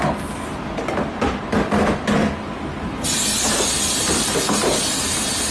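Clear plastic steamer baskets and lid knocking and clattering against a stainless-steel sink as they are handled, then a kitchen faucet turned on about three seconds in, its water running steadily onto the plastic.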